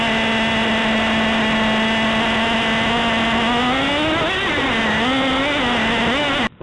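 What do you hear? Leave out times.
Traxxas T-Maxx 2.5's small two-stroke nitro engine running at high revs, heard loud and close from on top of the truck.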